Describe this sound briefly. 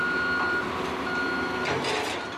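Caterpillar 320D hydraulic excavator's six-cylinder diesel engine running steadily close by.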